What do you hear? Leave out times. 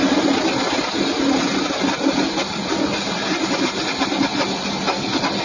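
Wood lathe spinning a mulberry bowl while a hand-held turning tool cuts away the foot, a dense scraping hiss of wood being cut over the lathe's steady hum.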